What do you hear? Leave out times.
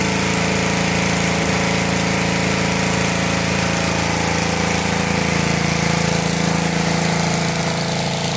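A pressure washer's small engine running steadily, under the hiss of the high-pressure spray from the wand striking a concrete patio.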